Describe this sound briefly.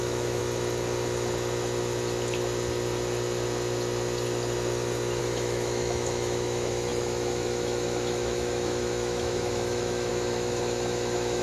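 Aquarium filter pump humming steadily, with a low wash of moving water.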